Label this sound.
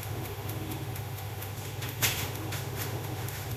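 hum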